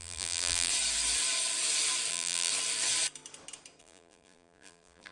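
Bicycle rear hub freehub ratcheting as the rear wheel spins on a workstand. Quick clicking gives way about half a second in to a loud, fast buzz that cuts off suddenly about three seconds in. Slower, softer ticks follow.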